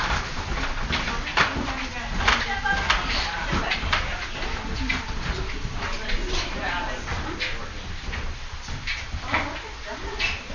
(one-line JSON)
{"title": "Ave. S, Seattle, WA, USA - City Plan Echoes (Underground Tour 3)", "date": "2014-11-12 11:40:00", "description": "Lower level of the Maynard Building. The Yesler \"jog\" explanation. Footsteps, movement within business above and vehicle sounds from above. \"Bill Speidel's Underground Tour\" with tour guide Patti A. Stereo mic (Audio-Technica, AT-822), recorded via Sony MD (MZ-NF810).", "latitude": "47.60", "longitude": "-122.33", "altitude": "21", "timezone": "America/Los_Angeles"}